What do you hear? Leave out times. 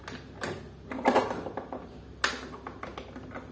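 Sharp metallic clicks and clinks of a chrome swing-bar door guard being handled and pressed into place against an aluminium door, about seven separate knocks at irregular spacing.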